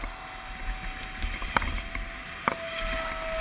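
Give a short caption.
Mountain bike coasting fast down a dirt trail: the rear freewheel hub buzzes in a steady tone that rises and falls with speed, over a low wind rumble on the helmet camera. Tyres, chain and frame rattle over the bumps, with two sharp knocks late on.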